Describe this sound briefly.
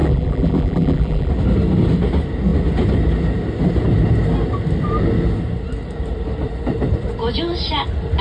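Running noise of a JR West 223 series 2000-subseries trailer car (SaHa 223-2096), heard inside the car.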